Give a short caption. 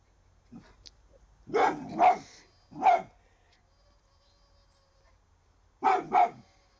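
A puppy barking in short sharp clusters of one to four barks.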